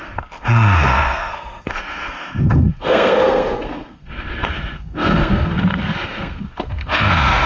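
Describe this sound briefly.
A hiker breathing hard.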